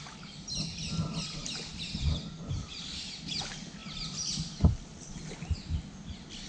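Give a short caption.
Birds chirping and twittering in the trees, with short whistled notes and bursts of rapid twittering recurring throughout. Occasional sharp knocks from the canoe being paddled, two of them louder than the rest.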